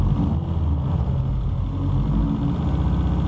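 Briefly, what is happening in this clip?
Subaru Impreza GC8's freshly rebuilt flat-four boxer engine running at a steady idle, its pitch wavering a little now and then while it warms up.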